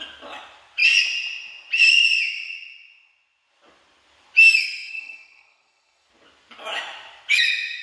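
Blue-and-gold macaw giving a series of loud, steady-pitched whistled calls, four main ones, each trailing off. Softer, rougher sounds come just before the first and last calls.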